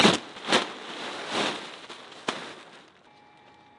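Nylon fabric of a punctured inflatable octopus rustling and crinkling as it is handled, with a few sharp snaps, dying away after about three seconds.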